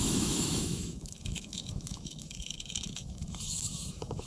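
Breath blown through a metal blow poker onto campfire embers, a rushing hiss that stops about half a second in. Then the wood fire crackles and pops.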